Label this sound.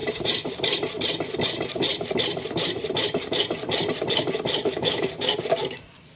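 coping saw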